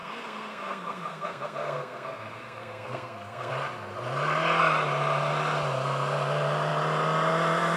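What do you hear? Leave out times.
Suzuki Swift rally car engine working hard through tyre chicanes, its pitch climbing and dropping again and again with gear changes and throttle lifts.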